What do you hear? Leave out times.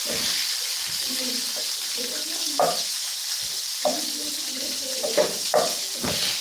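Chicken pieces sizzling as they fry in a frying pan, with a metal slotted spatula scraping and knocking against the pan as they are stirred and turned.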